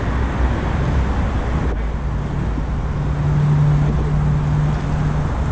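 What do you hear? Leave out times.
Steady rumble of road traffic on the overhead highway bridges, mixed with low wind noise on the microphone.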